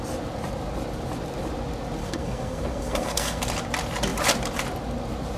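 Gloved hands peeling off and handling a thin white paper strip: a cluster of short crinkling, scraping rustles about halfway through, the sharpest near the end of it, over a faint steady hum.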